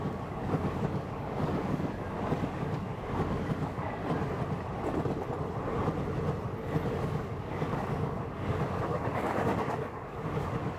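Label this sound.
passing train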